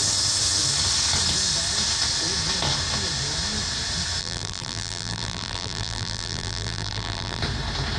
tube radio shortwave longwave noise interference lightning strikes
Listening to the shortwave during a thunder storm, you can hear the lightning strikes introduce short static noises to the signal, captured on an old tube radio with a long antenna.